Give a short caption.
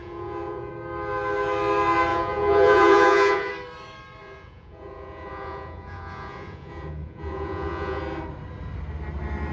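Semi-truck air horns blasting again and again as the trucks pass, in short and long blasts.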